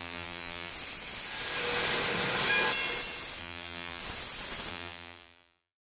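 Pressure cooker letting off steam in a loud, steady hiss, with a few faint whistling tones about halfway through; the hiss fades out near the end.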